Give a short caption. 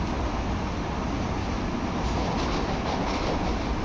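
A Kita-Osaka Kyuko commuter train running, heard from inside the car as a steady rumble.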